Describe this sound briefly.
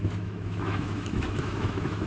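Tracked hydraulic excavator's diesel engine running steadily while it tears into a wooden barn, with bursts of cracking and crashing wood.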